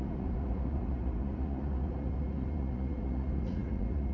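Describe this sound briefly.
Steady roar inside an airliner cabin on descent to land, from engine and airflow noise, with a steady hum and a faint high whine running through it.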